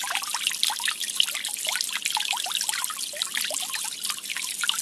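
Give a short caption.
A small homemade tabletop water fountain trickling steadily, with water dribbling from tubes into plastic cups and a glass bowl in a constant patter of small drips and splashes.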